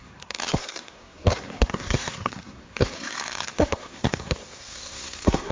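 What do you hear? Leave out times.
Consumer fireworks going off in rapid succession: a dense run of bangs and crackling bursts, with a few brief lulls.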